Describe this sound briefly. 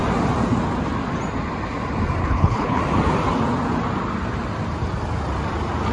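Road traffic on a busy main road: cars passing one after another in repeated swells.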